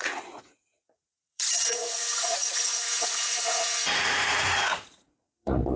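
Cordless DeWalt drill with an 8 mm bit boring a hole into a small wooden block. The motor runs steadily for about two and a half seconds, turns rougher and louder for about its last second, then stops. A short knock comes near the end.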